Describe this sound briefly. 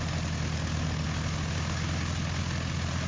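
Light aircraft's piston engine and propeller running steadily at idle, close by.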